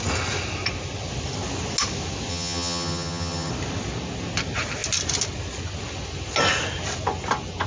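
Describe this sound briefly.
Metal tools and parts clinking and tapping in a truck's engine bay as a belt tensioner is being fitted by hand.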